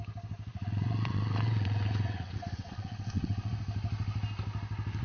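Bajaj Pulsar N160's single-cylinder engine running at low revs with an even, pulsing exhaust beat as the motorcycle creeps over the edge of a steep dirt bank. The engine note swells for about a second, starting about a second in, then settles back.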